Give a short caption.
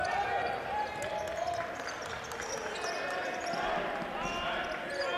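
Basketball being dribbled on a hardwood court, with players' and coaches' voices calling out across a sparsely filled arena.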